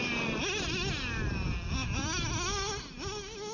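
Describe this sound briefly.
Traxxas Revo 3.3's nitro two-stroke engine revving up and down over and over as the throttle is worked.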